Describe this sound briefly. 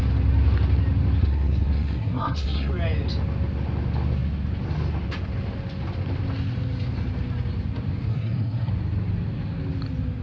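Double-decker bus heard from the upper deck: a steady low rumble with a drivetrain whine that rises and falls in pitch as the bus speeds up and slows down.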